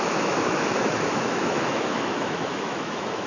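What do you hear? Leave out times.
Small waves breaking and washing up a sandy beach.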